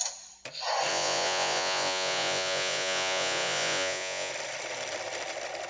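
A sharp click, then the CSM Typhoon transformation belt's motorised red turbine fan spinning in its Prana Forced Ejection function: a steady whirring hiss for about five seconds that eases off slightly toward the end.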